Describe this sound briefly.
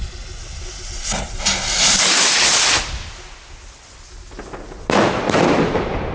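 Weco firework rocket: the lit fuse hisses.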